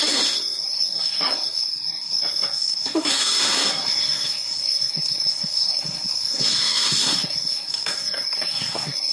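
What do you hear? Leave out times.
Hand screwdriver turning out the screws of an old amplifier's sheet-metal cover, in several short squeaky, scraping bursts with a few clicks between them.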